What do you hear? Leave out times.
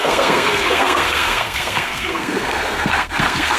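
Pool water splashing and churning as swimmers kick through it with mermaid monofins.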